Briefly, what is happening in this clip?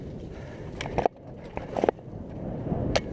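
Mountain bike riding a wet, leaf-covered dirt trail: tyres rolling over the ground with a rumble that swells and fades with speed, and many sharp clacks and knocks as the bike jolts over bumps.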